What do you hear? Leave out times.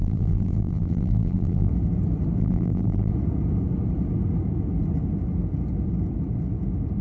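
An airliner's engines and wheels heard from inside the cabin during the landing rollout.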